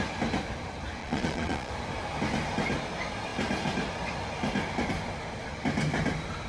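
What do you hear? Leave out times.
GBRf Class 66 diesel locomotive, a two-stroke V12, passing at the head of a container freight train.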